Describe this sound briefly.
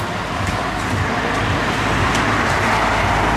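Road traffic noise.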